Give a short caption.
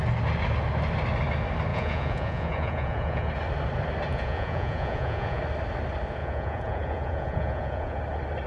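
Diesel-hauled passenger train crossing a girder bridge.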